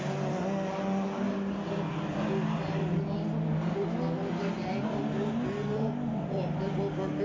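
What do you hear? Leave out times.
Rallycross race cars running flat out together through a dusty bend, engines revving up and down with gear changes.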